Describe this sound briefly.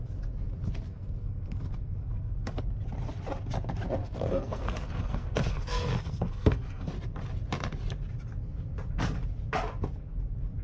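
Cardboard packaging handled and opened by hand: scattered scrapes, rustles and light taps of cardboard, with a couple of sharper knocks, over a steady low hum.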